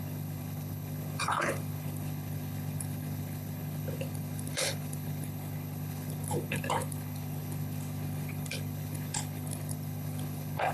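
Light clicks and knocks of computer parts and small tools being handled on a workbench, about seven in all a second or two apart, the loudest near the end, over a faint steady low hum.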